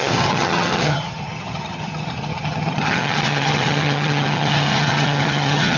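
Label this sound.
monster truck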